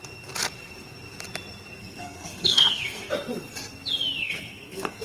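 Two short high animal calls, each sliding down in pitch, about a second and a half apart, over a steady high drone.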